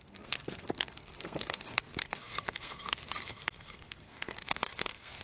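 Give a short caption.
Wood campfire crackling, with frequent irregular sharp pops.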